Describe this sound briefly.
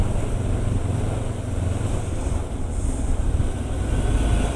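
VMS motorcycle engine running at low town speed, mixed with wind rumbling on the microphone.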